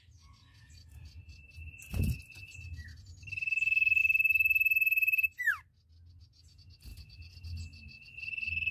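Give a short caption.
Caged common iora (cipoh) singing its long drawn-out 'ngesir' call.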